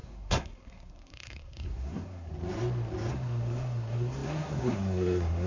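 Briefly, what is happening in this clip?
Peugeot 106 Rallye's engine heard from inside the cabin, driven hard on a circuit: the revs climb and fall back several times as it changes gear and brakes for corners.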